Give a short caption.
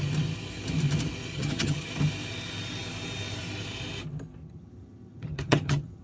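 Collins R-390 valve shortwave receiver being tuned: shortwave band hiss with faint steady whistles from its speaker and a few clicks as the kilocycle dial turns.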